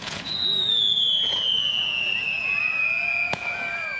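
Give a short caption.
Fireworks display: a rapid run of sharp bangs and pops.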